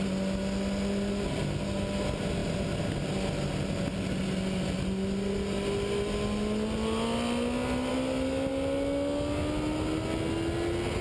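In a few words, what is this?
motorcycle engine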